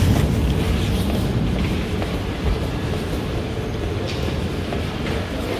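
Steady low rumble of a subway station's background noise, easing off a little over the few seconds, with a few faint taps.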